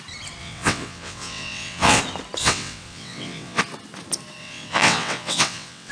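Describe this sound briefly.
A basketball bouncing on an outdoor concrete court, with four louder hits with a short ring as the ball and hands strike the rim and backboard on the dunks.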